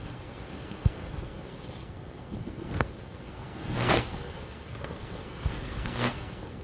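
Hands pressing and sliding over an old vinyl seat-cover piece laid on fabric, giving a few short swishes and rustles over a steady hiss. The loudest swish comes about four seconds in.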